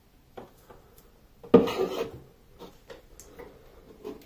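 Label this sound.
object scraping wood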